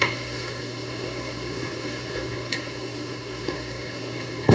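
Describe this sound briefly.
Kitchen handling sounds around a cooking pot.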